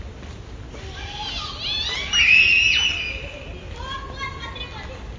ул. Комитетский Лес, Королёв, Московская обл., Россия - kicking the ball on the playground
Boy is kicking the ball on the playground, children are screaming...
Recorded with Zoom H2n and Roland CS-10EM stereo microphone